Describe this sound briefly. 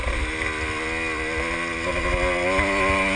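Kawasaki KX125 two-stroke single-cylinder engine being ridden hard, revving up and down as the throttle opens and closes, its pitch climbing and dropping over and over. Wind rumble on the bike-mounted camera's microphone runs underneath.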